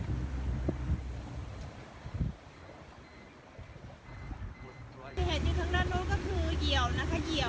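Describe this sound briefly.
Boat's outboard motor running steadily under way, with wind on the microphone and water rushing past the hull.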